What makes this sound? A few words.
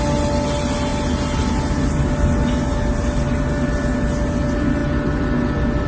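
engine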